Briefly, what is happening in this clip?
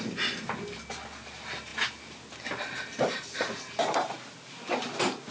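A door being handled.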